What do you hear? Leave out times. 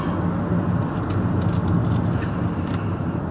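Car cabin noise while driving through town: a steady engine hum and tyre rumble, heard from inside the car.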